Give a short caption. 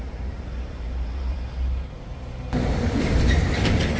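City street traffic noise.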